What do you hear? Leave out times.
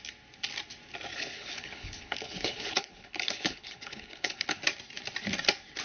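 Clear plastic packaging tray and foam wrap being handled and opened.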